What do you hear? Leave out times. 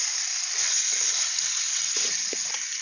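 Duck pieces frying in an aluminium karahi over a wood fire.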